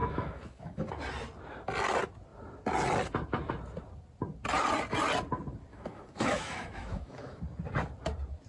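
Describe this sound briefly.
Steel brick jointer scraping and rubbing along fresh mortar joints in a brick wall, in a run of short, irregular scraping strokes.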